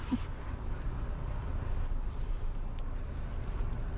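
Mahindra Thar's turbo-diesel engine and drivetrain rumbling steadily, heard from inside the cabin as the 4x4 drives slowly over a dirt off-road track.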